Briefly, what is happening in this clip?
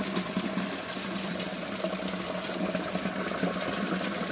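Steady heavy rain from a thunderstorm, pattering densely on hard surfaces, with a steady low tone running underneath.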